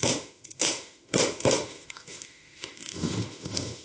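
Plastic packing straps around a large cardboard box cut through one after another: four sharp snaps in the first two seconds. From about three seconds in, a utility knife scratches as it slices the packing tape along the box's top seam.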